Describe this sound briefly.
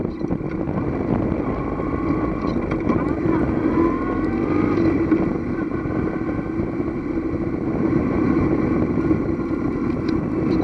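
Kawasaki W800's air-cooled parallel-twin engine running on the move, under a steady rush of wind and road noise.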